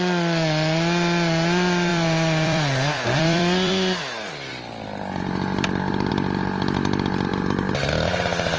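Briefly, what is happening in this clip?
Echo Timberwolf 59cc two-stroke chainsaw cutting into the trunk of a standing pine at full throttle, the engine's pitch dipping briefly and recovering several times as the chain loads up in the wood.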